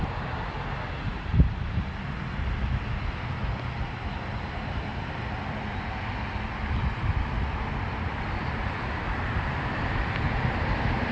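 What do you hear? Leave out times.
A vehicle running, under a gusty rumble of wind on the microphone.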